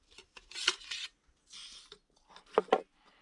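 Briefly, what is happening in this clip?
Camp cookware being handled: scattered clinks, knocks and rubbing as a small gas-canister stove and a cooking pot are set up on a wooden board.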